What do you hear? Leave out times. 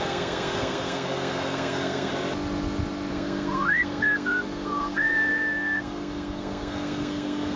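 Mercury tiller outboard motor running, briefly cut.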